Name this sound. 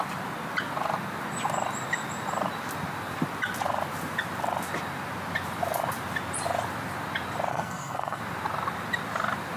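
turkey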